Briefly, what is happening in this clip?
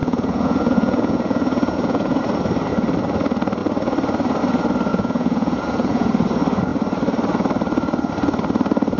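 Erickson Air Crane Sikorsky S-64 Skycrane helicopter running steadily: dense rotor and twin-turbine noise with a steady high whine over it, holding at one level.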